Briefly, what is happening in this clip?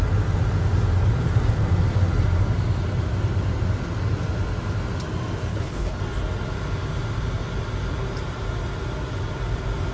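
Car interior sound in slow stop-and-go traffic.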